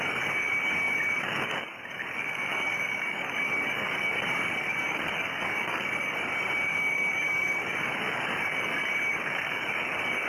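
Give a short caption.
Shortwave radiofax (meteofax) transmission from Thailand's HSW64 station in Bangkok on 7395 kHz, heard through a receiver: a steady high tone over loud static hiss.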